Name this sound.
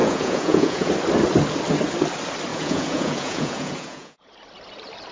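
rain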